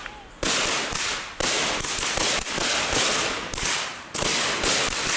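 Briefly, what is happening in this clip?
Aerial fireworks going off in quick succession.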